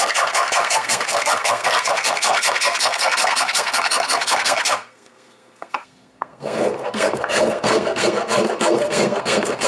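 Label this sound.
carving tool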